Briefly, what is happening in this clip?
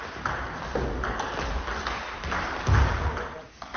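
Table tennis rally.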